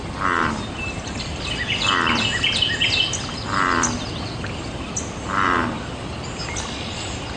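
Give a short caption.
American bullfrog calling.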